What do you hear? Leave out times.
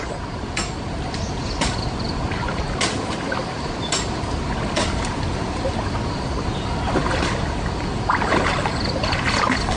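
Shallow stream water trickling and sloshing around the legs of someone wading knee-deep.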